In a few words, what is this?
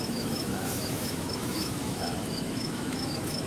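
insect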